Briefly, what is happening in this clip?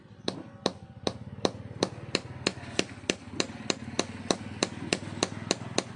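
Carpenter's pincers working a file's plastic handle.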